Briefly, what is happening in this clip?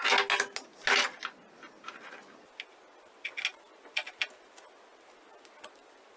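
Handling noises.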